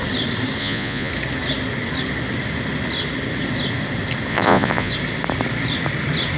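A bird outside calling over and over, each call a short, falling high chirp, about two a second, over a steady hiss. A quick cluster of sharp clicks comes about four and a half seconds in, and a single click near the end.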